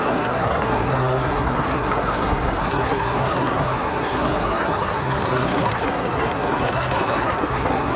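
Shallow creek water rushing and babbling over rocks in riffles, steady throughout, with a low hum coming and going underneath. A few knocks near the end as the phone is handled.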